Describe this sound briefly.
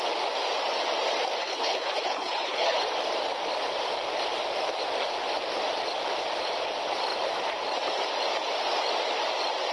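Steady, loud rushing of water in a downpour at a waterhole filled over its bank: rain and running water making an even hiss with no breaks.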